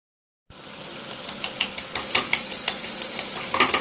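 A utensil scraping and tapping in a non-stick frying pan while stirring mackerel in tomato sauce, in irregular clicks over a faint steady hiss. It starts after a short gap of silence.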